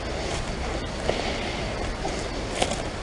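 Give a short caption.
Footsteps on a dry grass and straw path: soft, irregular crunches and ticks over a low steady rumble.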